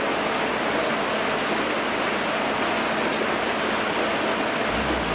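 Steady rushing and bubbling of aerated aquarium water in the fish tanks, with a brief low rumble about four and a half seconds in.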